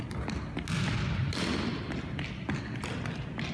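A basketball bouncing on a wooden gym floor: a series of irregular thuds, the loudest about half a second in.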